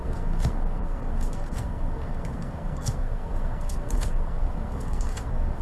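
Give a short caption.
Rigid plastic trading-card holders knocking and sliding against each other as a stack is handled, giving a dozen or so light, irregular clicks.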